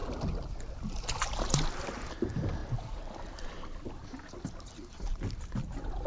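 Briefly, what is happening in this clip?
Wind rumbling on the microphone and water moving against a small boat's hull.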